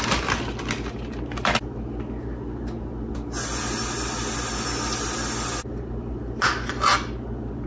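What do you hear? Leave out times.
Plastic produce bag crinkling as broccoli florets are pulled out into a colander.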